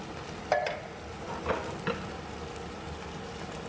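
Chicken drumsticks and canned diced tomatoes sizzling in a pot, with a spatula knocking and scraping against the pot three times in the first half, the first knock the loudest.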